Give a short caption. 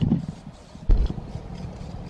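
Aerosol spray-paint can hissing in short bursts onto a metal speaker frame.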